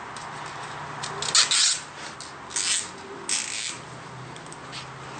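Nylon zip ties being pulled tight around wiring, ratcheting in several short rasping pulls, with a faint steady low hum underneath.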